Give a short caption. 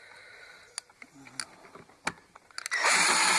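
A few light clicks and knocks.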